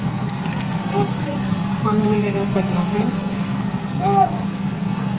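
A steady low hum from a kitchen appliance running, with faint children's voices and short high calls in the background.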